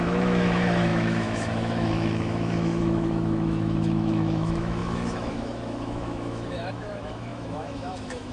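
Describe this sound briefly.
A car engine running and revving.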